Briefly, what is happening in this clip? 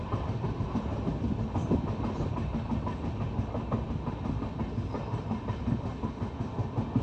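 Passenger train running on the rails, heard from aboard: a steady rumble with wheels clattering over the rail joints, growing gradually quieter as the train slows on its approach to a station.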